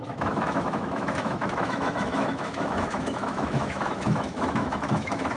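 Hundreds of ping-pong balls spilling out of an overhead office cabinet and bouncing on the desk and floor: a dense, rapid clatter of light clicks that starts about half a second in and keeps on.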